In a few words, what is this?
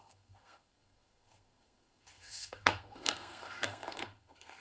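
pens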